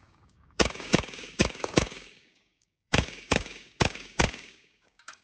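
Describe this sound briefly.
Handgun shots fired in quick strings and pairs, dozens in all, with short pauses between groups as the shooter moves between positions on an IPSC course of fire.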